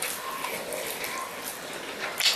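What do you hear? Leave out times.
Wet mouth sounds of two people eating fried rice by hand: chewing, lip smacks and small clicks, scattered and irregular.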